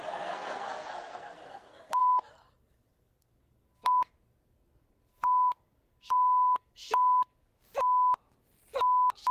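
A loud, harsh burst of noise lasting about two seconds, then a string of about eight steady high censor bleeps, short and long, cutting in and out over a shouted outburst.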